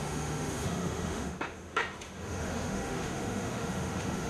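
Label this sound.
insects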